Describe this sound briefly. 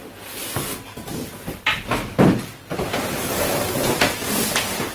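Cardboard box being handled and opened: scraping and rubbing of cardboard flaps with irregular knocks.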